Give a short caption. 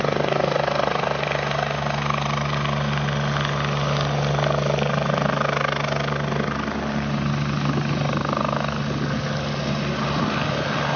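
MBB/Kawasaki BK117 B-2 twin-turbine helicopter hovering: steady rotor and turbine noise with a constant low hum.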